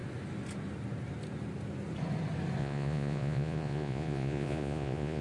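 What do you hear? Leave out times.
Road traffic running steadily, a low rumble of passing cars.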